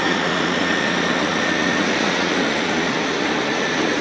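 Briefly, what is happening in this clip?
Diesel-hydraulic MAIT rotary piling rig running steadily while its boring auger turns to spin off the soil it has brought up from the pile hole.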